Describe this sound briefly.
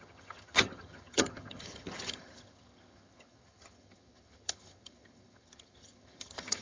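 Slime being squeezed and stretched by hand, giving irregular wet crackles and pops as trapped air squelches out.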